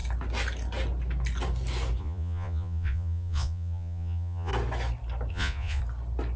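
Close-miked chewing and lip-smacking of a mouthful of fried rice, in irregular wet clicks, with a plastic fork scraping and tapping in a foam takeout container, over a steady low hum.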